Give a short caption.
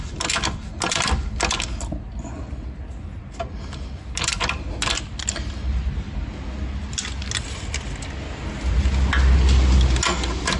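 Socket wrench clicking in quick, irregular runs as 17 mm nuts on the knuckle-arm studs are tightened.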